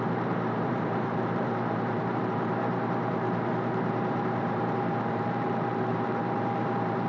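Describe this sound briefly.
Passenger ferry's engine running steadily under way, a loud even drone with a fixed hum that does not change in pitch or level.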